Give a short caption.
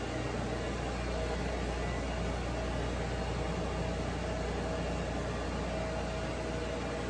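Kellenberger Kel-Varia UR 175 x 1000 CNC universal cylindrical grinder running a multi-plunge grind cycle dry: a steady machine hum with a steady mid-pitched whine. Its coolant pump motor runs along with it, though there is no coolant in the machine.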